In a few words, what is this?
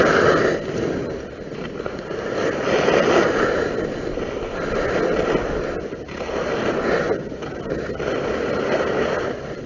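skis on snow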